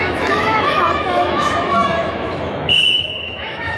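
A referee's whistle blown once, a short steady high blast about three seconds in, over people's voices in a large gym.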